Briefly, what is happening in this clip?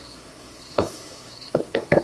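Wooden stir stick clicking and scraping against the sides of a plastic cup while mixing epoxy resin, in irregular clusters of sharp knocks with short pauses.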